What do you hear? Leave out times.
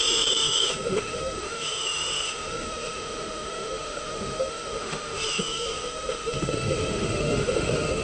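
Scuba diver breathing through a regulator.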